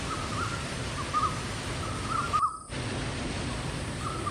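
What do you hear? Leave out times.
Waterfall rushing steadily.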